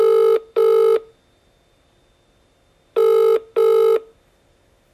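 Telephone ringing tone in a double-ring pattern: two short rings close together, a pause of about two seconds, then another pair. It is the ringing heard on a phone call before it is answered.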